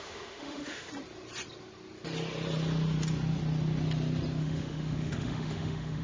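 A few light clicks, then an engine starts up abruptly about two seconds in and keeps running steadily with a low hum.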